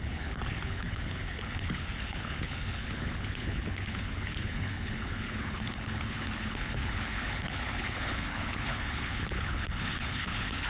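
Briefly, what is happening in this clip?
A steady rush of flood water draining into a cleared curb-side storm drain inlet, with small splashes and wind buffeting the microphone.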